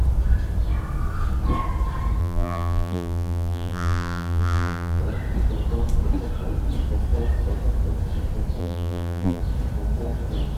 Wood St, Providence, RI, USA - Brass band playing down the street, Rhoda the puppy barking
Backyard ambience with Rhoda the puppy and a brass band playing down the street on this sunny spring Saturday afternoon. Some local car noise but it's a rare time when you can't clearly hear the nearby highway. A few loud, distorted dog barks in this recording, I don't think Rhoda liked the sousaphone very much. Recorded with Olympus LS-10 and LOM mikroUši